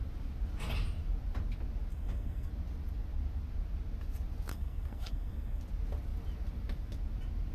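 Steady low rumble aboard a ferry under way, with a few scattered sharp clicks and ticks, a small cluster of them about a second in.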